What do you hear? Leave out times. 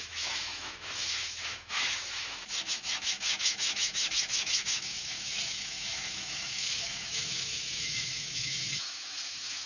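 Scattered light scrapes and taps from body filler and hardener being worked on a metal spreader.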